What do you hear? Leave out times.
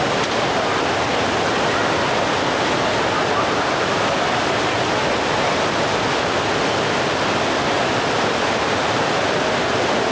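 Water of a large decorative fountain cascading down artificial rockwork: a steady, unbroken rush and splash.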